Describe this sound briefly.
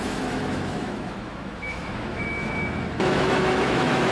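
Heavy diesel engines of mine loaders and a lorry running and revving, their pitch rising and falling, echoing in a rock tunnel.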